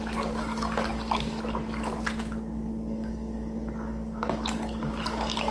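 A plastic spoon stirring soapy water in a plastic basin: light sloshing and dripping with small clicks of the spoon against the basin. A faint steady hum runs underneath.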